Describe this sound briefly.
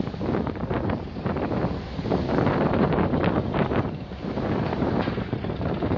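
Strong wind buffeting the microphone in irregular gusts, over choppy river water splashing against the side of the vessel.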